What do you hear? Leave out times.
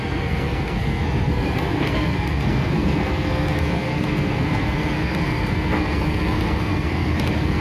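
Inside a JR 205-0 series electric train running at speed.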